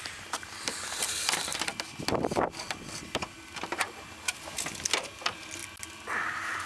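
Crunching and crackling of frozen snow with many sharp clicks and knocks as a snow-covered vehicle bonnet is handled and lifted open, the loudest crunch about two and a half seconds in.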